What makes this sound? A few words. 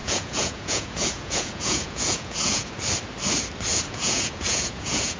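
pencil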